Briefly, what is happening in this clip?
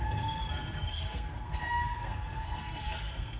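Freight cars rolling past close by, with a heavy steady rumble and a thin, steady high squeal from the wheels.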